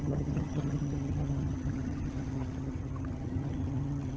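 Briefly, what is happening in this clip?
Small boat's motor running steadily under way, a constant hum over wind buffeting the microphone, with occasional knocks as the hull meets the chop.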